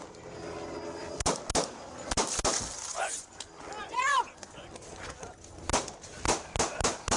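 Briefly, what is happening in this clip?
Irregular knocks, scuffs and clatter from a police body camera being jostled against the officer's gear as he moves, with short bursts of voices in between.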